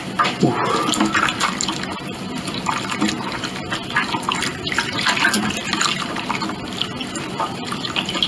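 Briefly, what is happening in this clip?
Small cloth rag being dipped and squeezed in a bowl of warm water, with drips and splashes, and rubbed wet along a wooden strip to wash off old grime. Faint, with scattered small clicks and wet sounds.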